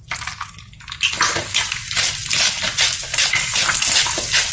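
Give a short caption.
An egg frying in a hot nonstick pan.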